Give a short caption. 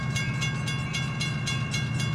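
Diesel freight locomotive sounding its multi-chime air horn in a series of long and short blasts for a grade crossing, over the steady low rumble of its engine. Between the horn sequences, the crossing signal's bell ticks rapidly and evenly.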